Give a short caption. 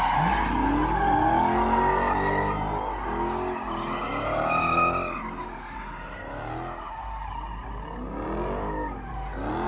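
Cars doing donuts and burnouts: tyres squealing and engines revving up and down.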